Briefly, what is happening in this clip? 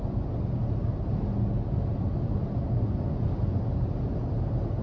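Road noise inside the cabin of a 2023 Hyundai Tucson N Line cruising at highway speed: steady tyre and wind noise over a low, even hum.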